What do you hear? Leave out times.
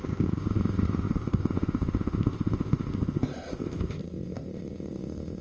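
Dirt bike engine under way, its pitch rising and falling again and again as the throttle is opened and closed through the gears. It holds steadier for a while.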